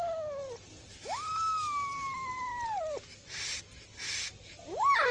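Kitten meowing: the end of one call trails off at the start, then a long drawn-out meow that rises sharply and slowly falls. Near the end comes a short meow, cut off by a sudden loud noisy burst.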